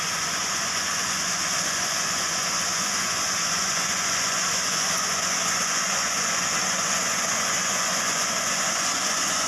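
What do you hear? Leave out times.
Super Fine thresher driven by a New Holland 480 tractor, running steadily under load while threshing, with the tractor's engine working beneath the machine's dense whirring.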